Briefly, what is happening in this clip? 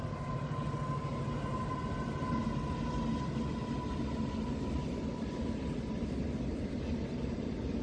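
Diesel-hauled freight train passing over a concrete viaduct: the locomotive's engine and the wagons rolling on the rails make a steady low rumble.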